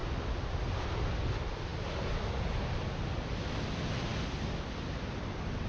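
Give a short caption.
Sea waves breaking and washing ashore in a steady rush, with wind buffeting the microphone and adding a heavy low rumble.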